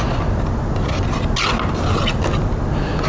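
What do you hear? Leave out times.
Adhesive being run along the edges of a paper box.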